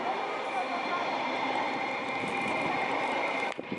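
Indistinct voices over a steady outdoor background noise, broken off by an abrupt cut near the end.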